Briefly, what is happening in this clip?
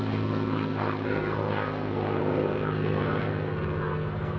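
Supermarine Spitfire's V12 piston engine running at display power as the fighter flies past overhead.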